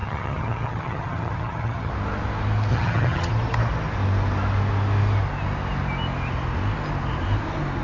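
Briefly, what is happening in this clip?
Cessna CitationJet CJ1's twin Williams FJ44 turbofans running at taxi power in the distance, a steady hissing rumble.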